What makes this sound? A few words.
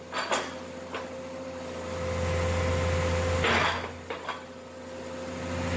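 excavator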